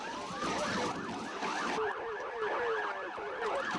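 Police sirens in a fast yelp, pitch rising and falling several times a second. A second, lower siren sweeps more slowly in the second half.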